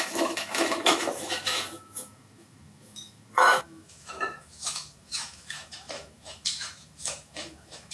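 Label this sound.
dishes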